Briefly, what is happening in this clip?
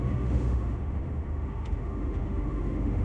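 DAF CF 480 truck's PACCAR MX-13 six-cylinder diesel engine running, a steady low rumble.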